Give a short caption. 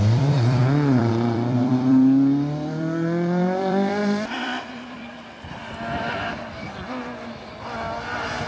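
Rally car engines at hard throttle: a rally car accelerating out of a hairpin with its revs climbing and dropping back through quick gear changes.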